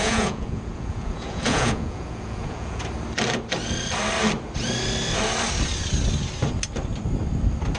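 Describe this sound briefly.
Cordless drill-driver run in about eight short bursts at the base of a compressor, undoing its mounting screws.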